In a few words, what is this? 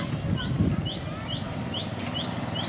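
bird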